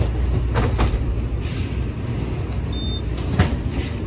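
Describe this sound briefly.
Cardboard packages knocking and thudding as they are loaded and stacked in a trailer, over a steady low rumble of warehouse machinery.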